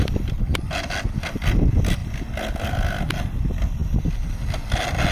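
Wind rumbling on the microphone, with short bursts of a distant RC monster truck's electric motor whining about a second in, around three seconds, and near the end.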